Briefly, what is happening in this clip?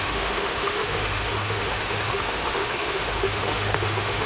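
Small shallow stream flowing steadily over rocks, water splashing and trickling through a little cascade between stones.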